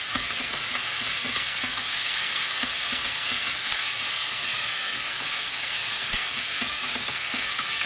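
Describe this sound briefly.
Marinated thin-sliced pork hitting hot oil with garlic and ginger in a frying pan.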